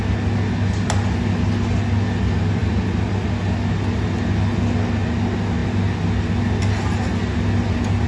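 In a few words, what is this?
kitchen machinery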